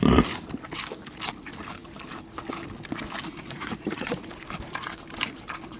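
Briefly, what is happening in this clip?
Hungarian Mangalitsa pig biting into and chewing a slice of watermelon: wet crunching and smacking in quick irregular clicks.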